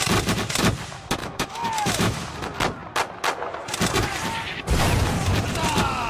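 A man shouts the command "Fire!", then a ragged volley of flintlock musket shots follows, many sharp cracks in irregular succession, with a heavier report about five seconds in. Another shouted order comes near the end.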